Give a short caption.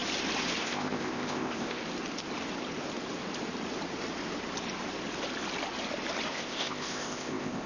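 Steady rush of river current, with a few brief splashes of a hooked salmon thrashing at the surface.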